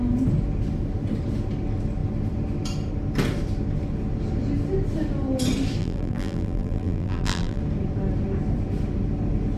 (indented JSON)
{
  "title": "vitezna street patisserie",
  "date": "2010-11-27 13:32:00",
  "description": "Old patisserie na ÚjezdÄ›, almost the only shop at Malá Strana district, which reminds the past times.",
  "latitude": "50.08",
  "longitude": "14.41",
  "altitude": "204",
  "timezone": "Europe/Prague"
}